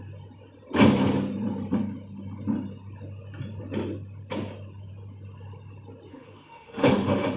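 Hitachi hydraulic excavator's diesel engine running with a steady low drone, broken by loud scraping bursts as the bucket digs into and scoops the soil, the loudest about half a second in and near the end.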